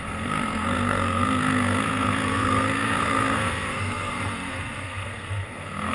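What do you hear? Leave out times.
Off-road vehicle engine revving up and down as it is ridden along a dirt trail.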